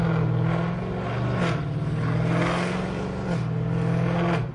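The 6.4-litre Hemi V8 of a 2018 Dodge Charger Scat Pack with long-tube headers, heard from inside the cabin while driving. Its low exhaust drone shifts in pitch a few times and eases off near the end.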